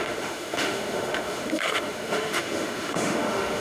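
A few small, sharp clicks and knocks over faint room hiss in a quiet room, the loudest nearly two seconds in and a sharp one just after three seconds.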